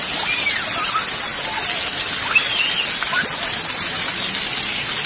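Water jets of a ground-level splash-pad fountain spraying up from grates in the paving and pattering back onto the wet stones, a steady hiss.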